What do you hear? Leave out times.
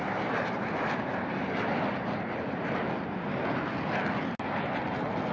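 Jet noise from an F/A-18 Hornet's twin turbofan engines as the fighter flies past: a loud, steady rushing roar with no tone to it. It changes abruptly a few times and is duller.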